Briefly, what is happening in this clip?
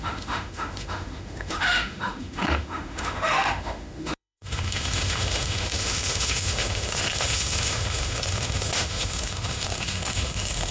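Chickens clucking with a rooster crowing, over the small noises of hands working food in basins.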